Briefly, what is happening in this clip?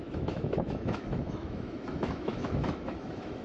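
Swanage Railway heritage train running along the line, its wheels clattering over the rail joints above a steady running noise.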